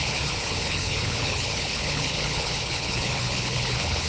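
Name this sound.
rushing water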